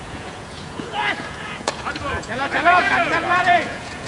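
A single sharp crack of a cricket bat striking a leather ball just under two seconds in, followed by players' voices calling out loudly.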